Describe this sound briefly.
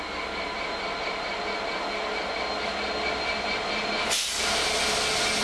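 EWS Class 66 diesel locomotive 66001, a two-stroke V12, approaching at the head of a freight train, its engine running steadily and growing louder as it draws near and comes alongside.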